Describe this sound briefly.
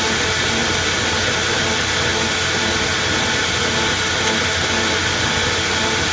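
Metal lathe running steadily while single-point threading a shaft with a carbide threading insert.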